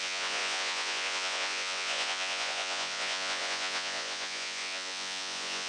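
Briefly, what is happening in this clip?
Muddy floodwater of the swollen Shimanto River rushing and churning, a loud steady noise with a crackling texture. It swells and eases a little now and then.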